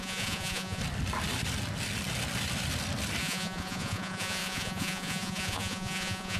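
Plastic bag worn as a glove crinkling and rustling in repeated patches while the hand works meat and vegetables in a steel bowl, over a low wind rumble on the microphone. A brief thin rising chirp comes about five and a half seconds in.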